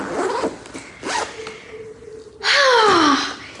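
Backpack zipper pulled open in one long stroke about three quarters of the way in, its pitch falling as the pull slows, after softer rustling of the bag's fabric.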